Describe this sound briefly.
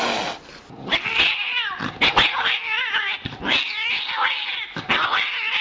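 Cats yowling.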